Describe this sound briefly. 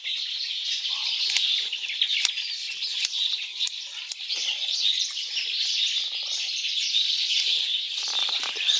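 Wild birds chirping and calling in a dense, continuous forest chorus, with many short high chirps overlapping throughout.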